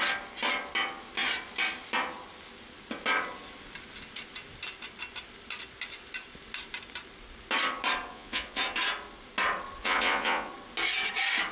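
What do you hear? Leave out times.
Two metal spatulas scraping and clacking on the hot flat top of a Cuisinart 360 XL griddle, tossing diced ham, peppers and onions over a steady sizzle.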